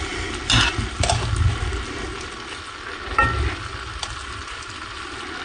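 Two light clinks of a utensil against a dish, about a second in and again near the middle, with faint handling noise while the salad is mixed.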